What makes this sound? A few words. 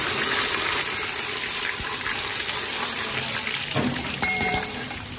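water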